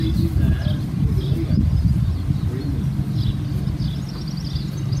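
Outdoor ambience: birds chirping faintly now and then over a low steady hum and rumble.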